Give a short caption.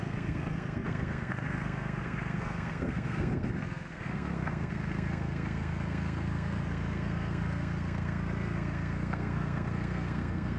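Motorcycle engine running steadily at cruising speed, heard from the rider's seat.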